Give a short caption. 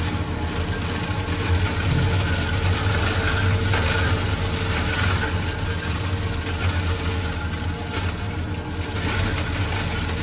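Massey Ferguson tractor engine running steadily under load, driving a PTO-powered Kuhn flail mower that is chopping and mulching overgrown grass and brambles. The flail rotor's noise sits over the engine note throughout.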